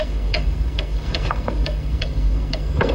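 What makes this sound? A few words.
clock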